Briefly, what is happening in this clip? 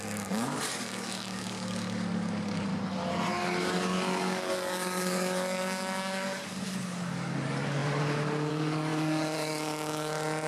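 Racing car engines going past one after another, their pitch dropping and climbing again and again as the cars brake, downshift and accelerate through the corner.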